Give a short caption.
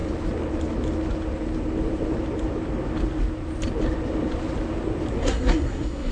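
Electric kick scooter riding along a street: its motor whines at a steady pitch over low road and wind rumble.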